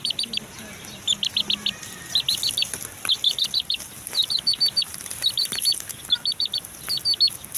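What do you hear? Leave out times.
A young chicken peeping in quick runs of short, high chirps that come more and more often, while it pecks at food.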